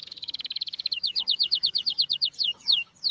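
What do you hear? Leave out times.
A small songbird singing in three bouts of fast, high trills and chirps.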